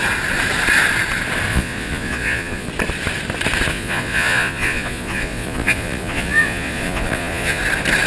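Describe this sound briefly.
Skis sliding on packed snow: a steady scraping hiss that swells and fades, with scattered small clicks.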